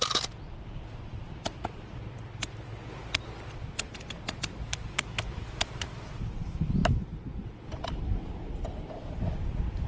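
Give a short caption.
Water being poured into a cooking pot of cleaned fish for paksiw.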